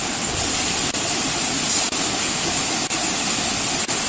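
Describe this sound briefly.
Automatic two-station keg washer running its wash cycle.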